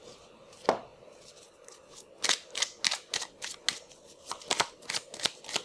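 A deck of oracle cards being shuffled and handled by hand: a single sharp click, then from about halfway through a quick run of about a dozen sharp card snaps and taps at uneven spacing as cards are drawn and dealt onto the table.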